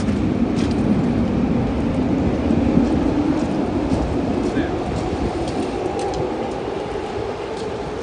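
Low rumble of a passing vehicle, swelling to about three seconds in and then slowly fading, with light footsteps and clicks on wet pavement.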